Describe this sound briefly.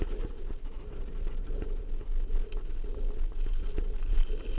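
Mountain bike rolling along a gravel road, with wind buffeting the mounted camera's microphone as a steady low rumble, and the bike and tyres rattling and clicking over the rough surface.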